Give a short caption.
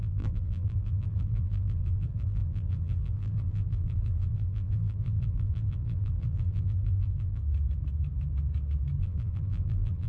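Steady low rumble of a freight locomotive running slowly, heard from inside the cab.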